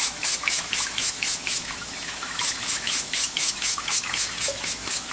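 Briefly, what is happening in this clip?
Tap water running into a stainless steel sink while a stiff plastic brush scrubs clam shells in quick rhythmic strokes.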